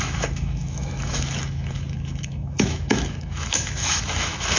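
Knife cracking through a large fish's rib bones while cutting the fillet free: three sharp snaps about three seconds in, over a low steady hum.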